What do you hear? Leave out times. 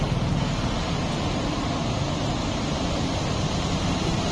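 Steady traffic noise from motorcycles and an auto-rickshaw running through an underpass.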